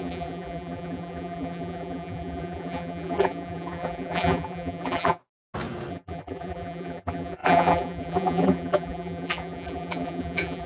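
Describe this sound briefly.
Scattered knocks and clicks of kitchen cupboard doors and items being handled, over a steady low hum.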